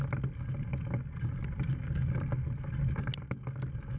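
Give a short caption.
Mountain bike ridden fast over a wet dirt trail, heard from a camera on the bike: a steady low rumble of tyres and rushing air, with sharp knocks and rattles now and then from bumps.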